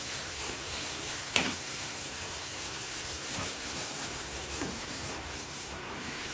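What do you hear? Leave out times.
Cloth rag rubbing back and forth over a solid oak tabletop, wiping back wet white gel stain along the grain; faint and steady.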